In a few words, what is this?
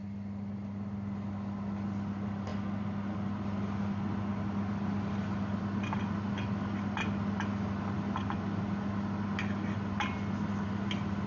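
gas burner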